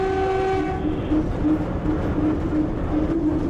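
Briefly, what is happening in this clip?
Electric locomotive running at speed, heard from the cab: steady running noise with wheel clatter over the rail joints.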